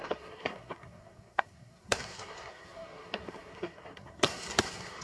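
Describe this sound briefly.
Aerial fireworks shells bursting in a steady display.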